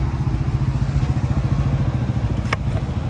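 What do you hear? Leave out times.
Steady low rumble of passing road traffic, with scattered sharp metal clinks and scrapes as a spatula scoops locho from a steel steamer tray.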